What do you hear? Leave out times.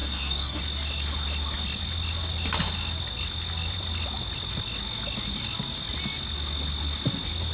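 Outdoor chorus of insects and frogs: a steady high-pitched drone with a rapid pulsing trill just below it, over a faint uneven low rumble and a few soft clicks.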